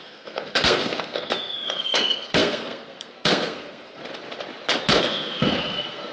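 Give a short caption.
Fireworks going off, about a dozen sharp bangs starting a moment in, each trailing off in crackle. Three short whistles glide down in pitch between them.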